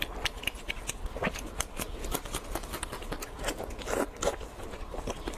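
Close-miked eating sounds: moist chewing and lip smacking, mixed with the crackle of cooked meat and fatty skin being torn apart by hands in plastic gloves. A quick, irregular run of small clicks and crackles, with a couple of louder wet squelches.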